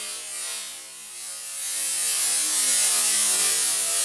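Lycopodium (club moss) spore powder burning in a line along the floor: a rushing hiss of flame that builds over about three seconds and begins to fade near the end.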